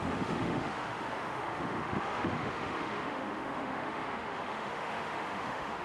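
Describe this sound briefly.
Steady road traffic noise from cars passing on a busy street, swelling a little as vehicles go by.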